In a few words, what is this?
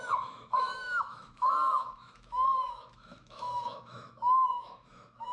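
child crying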